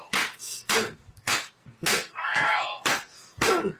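Paperback picture books smacked against each other in a rapid series of sharp slaps, about two a second, with short vocal grunts between some of the hits.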